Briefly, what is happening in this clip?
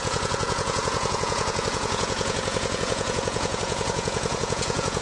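Two-wheel power tiller's engine running steadily with a fast, even thudding beat as the tiller drags a leveling board through the paddy mud.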